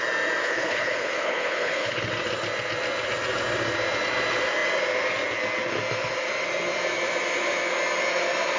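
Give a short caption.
Hamilton Beach electric hand mixer running steadily with a high motor whine as its beaters mix cake batter in a plastic bowl.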